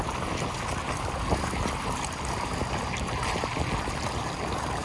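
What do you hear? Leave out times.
Small lake waves lapping against the stones of the shoreline, a steady wash of water with light wind.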